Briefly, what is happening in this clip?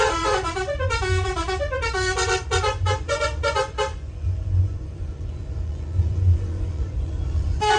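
Basuri telolet bus horn playing a quick tune of shifting multi-trumpet horn notes over the low running of the bus engine.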